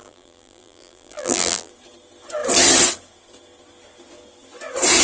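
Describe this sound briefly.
Industrial sewing machine stitching in short bursts: five quick runs of a few stitches each, the last one the longest, as the collar seam is sewn a little at a time.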